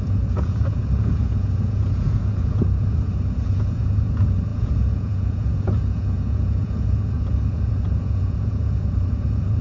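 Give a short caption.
Strong hurricane wind buffeting the microphone, heard as a steady low rumble.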